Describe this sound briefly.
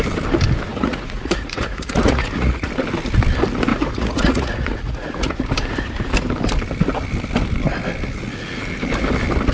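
Mountain bike ridden down rocky forest singletrack.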